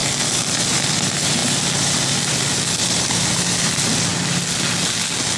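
Turkey wings sizzling on the hot grate of a Weber charcoal kettle grill: a steady hiss with small scattered crackles as their juices bubble.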